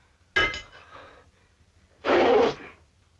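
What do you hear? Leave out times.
Two people struggling at a table.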